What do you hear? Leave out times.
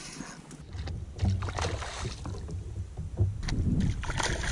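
Water sloshing and splashing around a kayak, over a low rumble of wind on the microphone.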